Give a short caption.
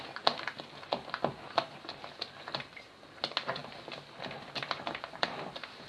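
A mixing utensil clicking, tapping and scraping against a ceramic baking dish as thick brownie batter is stirred, flour being worked into the melted chocolate mixture.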